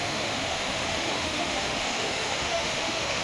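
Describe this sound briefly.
Steady rush of stream water cascading over rocks below a waterfall, a continuous even noise with no breaks.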